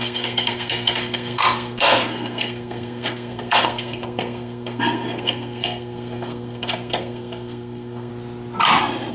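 Metal clicks and knocks of a C clamp being fitted and screwed down, clamping an engine's base to a wooden bench. A scatter of small ticks with four sharper knocks, the loudest near the end, over a steady low hum.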